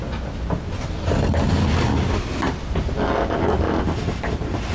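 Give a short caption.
Pencil scratching along the edge of a plastic fin box as it traces the box's outline onto a foam surfboard blank, with a few sharp clicks and taps from the box being handled.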